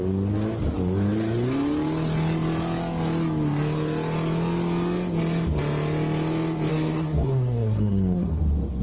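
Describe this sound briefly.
An off-road 4x4's engine, heard from the open roll-caged cab, revving up and down over and over as the vehicle works its way over rough trail and up a slope, with a few steadier stretches between the revs.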